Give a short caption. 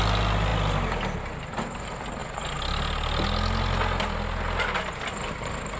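Case backhoe loader's diesel engine running while the machine works with its pallet forks, the engine note rising and falling at times.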